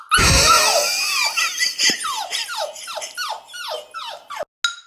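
Small dog, a chihuahua, giving a fast run of high falling yelping cries, about three a second, that die away after about four seconds; a few short high squeaks follow near the end.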